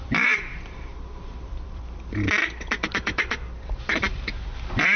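Hand-held duck call blown by a hunter, making quacks: single quacks spaced out, with a fast run of about eight short quacks a little past the middle.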